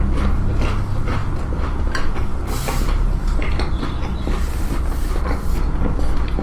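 Close-up chewing of a crisp cracker with cheese, mouth closed: a run of short, dry crunches.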